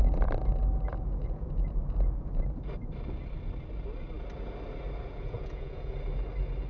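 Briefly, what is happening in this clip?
Car driving slowly, heard from inside the cabin.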